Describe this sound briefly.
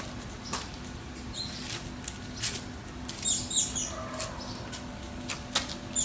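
Scattered sharp clicks and knocks as an old Kinetic Honda scooter is handled and readied for starting, its engine not running. House sparrows chirp faintly.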